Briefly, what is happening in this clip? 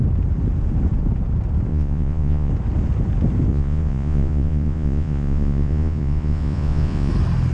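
Strong wind buffeting the action-camera microphone as a kick scooter runs fast downhill, a steady low rumble.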